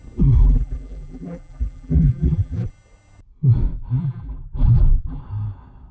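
A person's deep sighs and heavy breaths, one after another about once a second, each falling in pitch.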